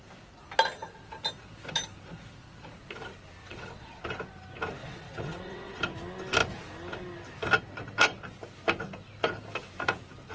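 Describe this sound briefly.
Metal tools and parts clinking and knocking against each other at an irregular pace, with brief ringing after the sharper strikes, the kind of sound that comes from working on tractor parts by hand.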